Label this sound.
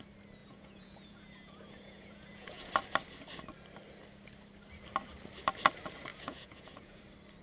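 fishing reel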